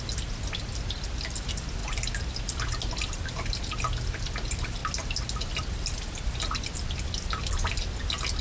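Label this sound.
gasoline drip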